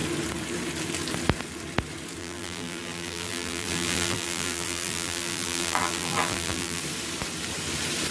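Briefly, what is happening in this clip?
Chicken, tofu and salted mustard greens sizzling in a hot wok as they are stirred and turned with a wooden spatula.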